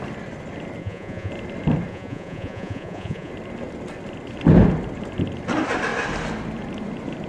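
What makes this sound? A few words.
thud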